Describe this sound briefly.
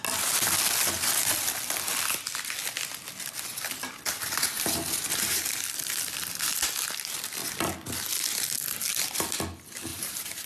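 Dry popcorn husks crackling and tearing in uneven bursts as they are stripped from the cobs by hand.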